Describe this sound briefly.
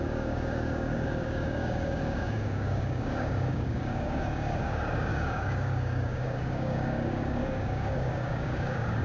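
ATV engine running under way on a dirt trail, heard on board the quad, its note rising and falling as the throttle changes.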